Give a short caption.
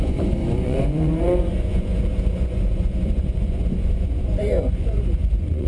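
Car engine and road noise heard from inside the cabin as a steady low rumble while the car rolls slowly on wet pavement after the run.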